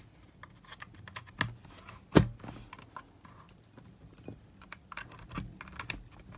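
Irregular light clicks and taps of hands handling the plastic case of a Sony D-311 Discman portable CD player, with one sharper click a little before the middle.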